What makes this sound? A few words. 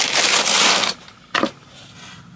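tissue paper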